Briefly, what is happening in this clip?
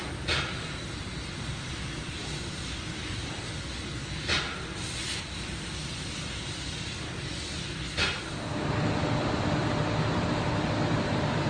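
Fiber laser cutting machine cutting stainless steel sheet: a steady hiss broken by about seven short, sharp bursts.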